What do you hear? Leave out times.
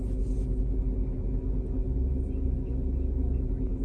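Porsche 957 Cayenne GTS 4.8-litre V8 idling steadily, heard from inside the cabin as a low hum, with a few sharp clicks from cabin switches and buttons.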